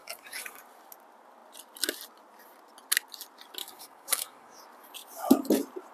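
Packaging being handled and pulled off a new bicycle: scattered small clicks and plastic crinkles, with a louder double knock about five and a half seconds in.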